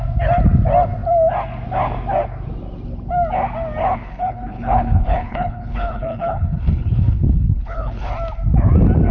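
A pack of beagles baying in repeated, overlapping calls while running a cottontail rabbit's track. Several brief low rumbles sit underneath, the loudest near the end.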